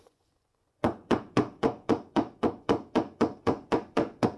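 Nylon hammer tapping repeatedly on the drive shaft of a Fisher & Paykel direct drive washing machine, about four even blows a second, to drive the drum and shaft out. The blows start about a second in.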